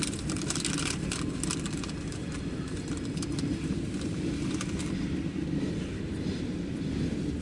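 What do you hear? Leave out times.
Loaded coal hopper cars of a freight train rolling slowly past with a steady low rumble.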